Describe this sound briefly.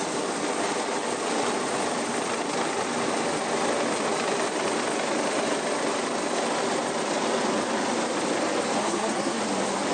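Search-and-rescue helicopter hovering close overhead, its rotor and turbine noise loud and steady with a constant high whine, while it lowers a rescuer on its hoist cable.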